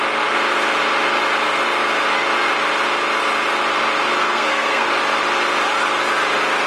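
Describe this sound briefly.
Fire engine's engine running steadily, driving the pump that feeds the hose lines, with a faint regular pulse in its drone.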